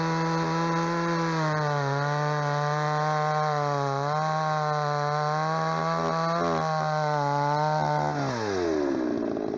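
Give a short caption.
Cheap 45 cc two-stroke chainsaw (MTX 4540) revving briefly.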